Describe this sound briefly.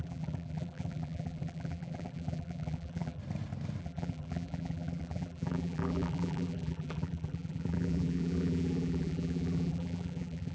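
Harley-Davidson Electra Glide Revival's 135-cubic-inch V-twin engine under load on a dyno, its pitch rising steadily as it pulls up through the revs.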